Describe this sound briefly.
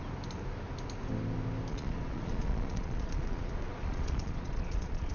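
Typing on a low-profile computer keyboard.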